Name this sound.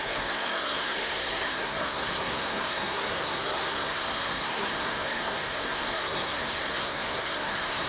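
hair dryer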